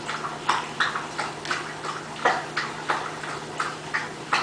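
Paintbrushes dabbing and tapping against a wooden birdhouse, a quick, slightly irregular series of light ticks, about three a second.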